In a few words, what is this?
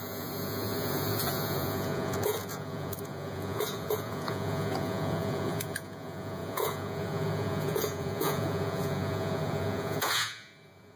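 revolver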